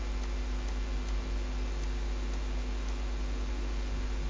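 Steady electrical hum with hiss and a thin high whine from the recording setup, with about six faint mouse clicks in the first three seconds as points are placed on screen.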